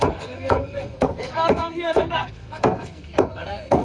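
Heavy chopping knife cutting through a yellowfin tuna into steaks and striking a wooden chopping block, a steady rhythm of about two chops a second, eight in all.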